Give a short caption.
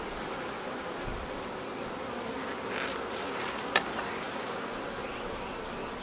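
Honey bees buzzing steadily around an opened hive, with scattered sharp clicks and knocks from the wooden hive boxes being worked.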